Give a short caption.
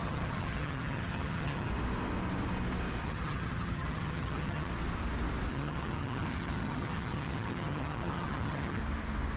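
Steady road traffic noise: an even hiss with a low rumble from passing vehicles.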